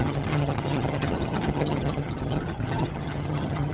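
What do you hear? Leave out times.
Open-sided safari jeep running along a dirt track: engine noise with rattling and wind rush.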